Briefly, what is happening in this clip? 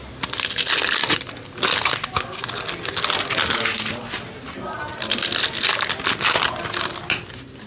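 Trading-card pack wrappers being torn open and crinkled, with the cards handled and squared into stacks: an irregular run of short crackles, rips and light clicks.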